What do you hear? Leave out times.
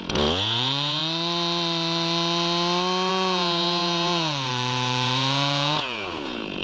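Stihl MS 362 two-stroke chainsaw cutting into a pine trunk.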